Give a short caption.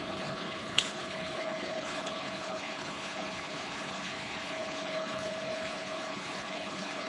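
A small metal lathe running with a steady whine and a few sharp clicks.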